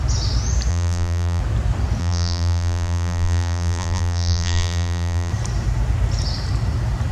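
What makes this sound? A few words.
bird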